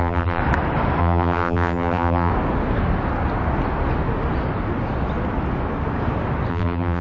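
Steady city street traffic noise: cars and other vehicles running on a busy multi-lane avenue, an even wash of engine and tyre noise with a deep low hum.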